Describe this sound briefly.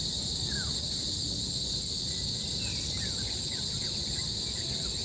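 Steady, unbroken high chorus of insects.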